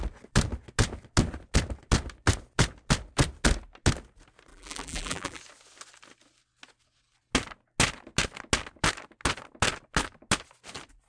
Paper-covered Cardboard Impacts
Recording of me punching paper taped to a cardboard box full of VHS tapes in plastic shells, using a TASCAM DR-05X. Silences between hits removed in Audacity, used as sweetener for piñata impacts
You're welcome to share links to your work featuring this sound in the comment section.
While I appreciate and encourage you to credit this account in your work, it's not necessary.
cardboard, foley, hit, impact, paper, pinata, punch, thud